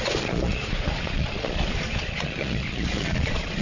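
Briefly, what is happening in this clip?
Polygon Bend R2 gravel bike being ridden through tall grass on an overgrown track. Grass swishes against the bike and there are scattered rattles and knocks from the bike over rough ground, with wind noise on the microphone.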